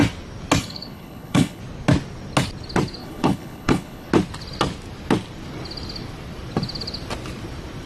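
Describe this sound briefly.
A machete chopping into a green bamboo pole resting on a log.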